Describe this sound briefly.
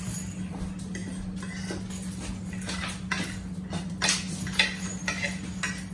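Forks and knives clinking and scraping on ceramic plates as several people eat.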